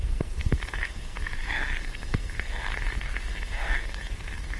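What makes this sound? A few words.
footsteps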